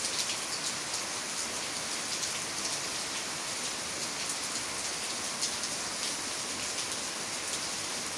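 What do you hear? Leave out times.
Steady rain falling on a bare dirt yard: an even hiss scattered with many short, close drop hits.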